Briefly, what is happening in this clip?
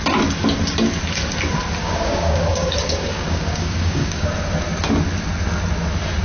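Hot oil sizzling around mutton resha kebabs deep-frying in a steel kadai.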